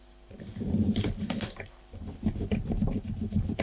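Fingers pressing and smoothing a sticker onto a small paper planner page: paper rustling and rubbing with a few sharp taps of fingernails, starting about half a second in and loudest near the end.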